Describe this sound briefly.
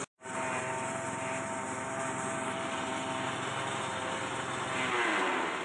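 Forage chopper (grass-chopping machine) running at speed with a steady whine while green grass stalks are fed in and cut.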